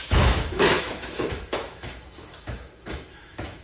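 Footfalls and soccer ball touches on a concrete floor: a heavy thump about a third of a second in, then a string of lighter taps and steps.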